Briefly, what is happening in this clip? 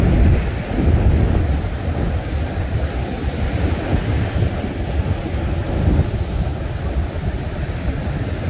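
Ocean surf breaking on a beach, a steady wash of noise.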